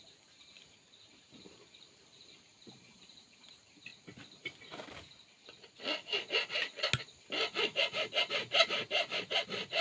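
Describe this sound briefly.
Steel being rasped in quick back-and-forth strokes: two short runs early.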